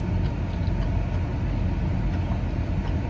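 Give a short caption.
A person chewing and biting into a churro egg wrap, with scattered small crunchy clicks, over the steady low rumble inside a car.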